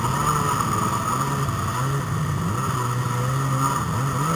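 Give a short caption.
Wind and water rushing past a camera skimming over choppy sea during kiteboarding, with a low droning hum that wavers up and down in pitch.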